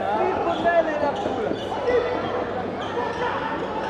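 Handball bouncing on a wooden sports-hall court, a few sharp knocks, amid players calling out, echoing in the large hall.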